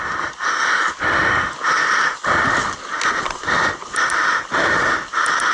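A person breathing hard and fast, roughly two heavy breaths a second, each a rush of air: a rider out of breath after exhausting effort.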